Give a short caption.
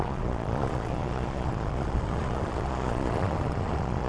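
Boat engines running as boats pass, heard over steady wind on the microphone and surf.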